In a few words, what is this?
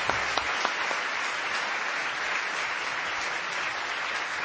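applause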